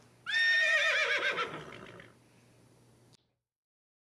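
A horse whinnying: one high, quavering call that falls in pitch over about two seconds, then the sound cuts off abruptly.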